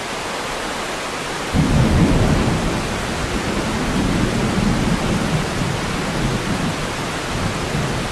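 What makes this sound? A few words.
thunderstorm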